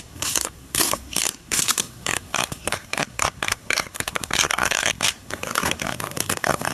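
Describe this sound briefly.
Fingers and nails handling small fidget-board items on a cardboard board: runs of quick clicks and taps, scratches and crinkles. They include a plastic box's snap cap being opened and stick-on plastic gem stickers being tapped and scratched.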